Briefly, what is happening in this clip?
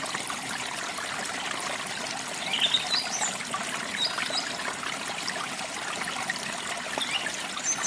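Steady running water, like a stream, with birds chirping now and then above it.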